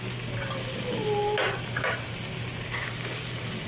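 Chopped boiled eggs being scraped with a silicone spatula from a glass bowl into a pan of frying masala: a faint sizzle under two sharp knocks about half a second apart, near the middle.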